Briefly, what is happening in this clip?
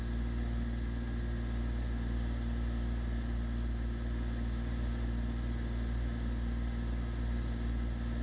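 Cessna TU-206D's turbocharged six-cylinder piston engine and propeller droning steadily in flight, a loud, even hum with a strong low rumble and a steady mid-pitched tone on top.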